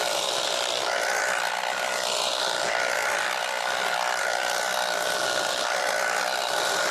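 Battery-powered tea-harvesting machine, a hedge-trimmer-type cutter, running steadily while cutting tea, a steady electric whine with no strong engine sound.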